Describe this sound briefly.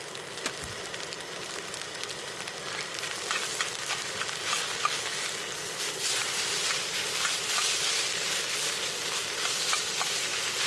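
Egg fried rice sizzling in a wok over a gas camp stove, the ladle clicking and scraping against the wok as the rice is stirred and tossed.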